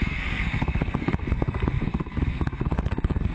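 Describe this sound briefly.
Off-road vehicle driving fast over a rough dirt and gravel track: a steady, loud rumble of wind and wheels on dirt, with no clear engine note standing out.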